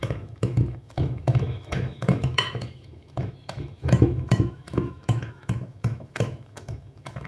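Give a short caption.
A metal fork mashing soft banana mixture in a glass bowl.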